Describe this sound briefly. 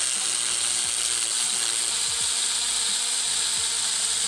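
Ginour 12V cordless drill in hammer (percussion) mode boring a 6 mm Bosch bit into solid brick.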